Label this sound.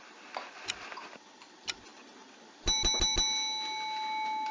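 ringing object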